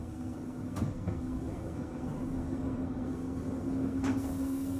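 Gakunan Railway 7000-series electric railcar (ex-Keio 3000 series) running, heard from inside the car: steady running noise with a motor hum that edges slightly higher in pitch. Two sharp clicks come about three seconds apart.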